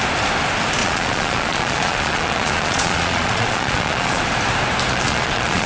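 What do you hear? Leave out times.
Steady rain drumming on an iron roof, with many fine drop ticks.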